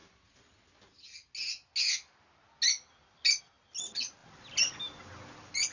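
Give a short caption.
Small parrots calling: sharp, high chirps and short squawks, singly and in quick runs.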